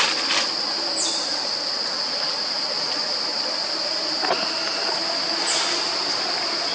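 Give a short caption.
Steady high-pitched drone of insects.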